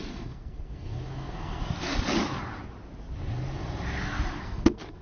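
Pickup truck's engine running low and steady, with a swish of noise about one and a half seconds in and one sharp knock near the end.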